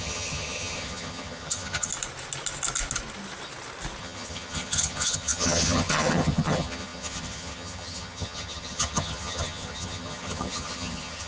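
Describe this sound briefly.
Scattered light metal clicks and taps as a replacement generator coil and its screws are handled and fitted into a motorcycle's generator cover.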